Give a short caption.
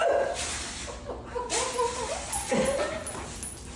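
A pomsky and a papillon at play, giving about five short dog vocal sounds with a wavering pitch.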